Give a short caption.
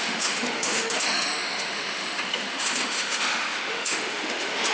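Irregular light metallic clicks and clinks of a bolt and nut being fitted by hand at the roller-chain sprocket of a reaper's cutter-bar drive. Steady workshop background noise underneath.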